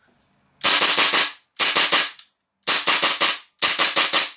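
Tokyo Marui Hi-Capa 4.3 gas blowback airsoft pistol firing in rapid strings of about five shots each, four strings and a fifth starting near the end; the pistol works.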